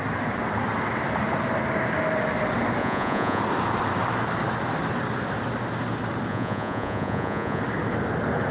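Road traffic on a multi-lane road: a steady wash of car tyre and engine noise as cars drive past.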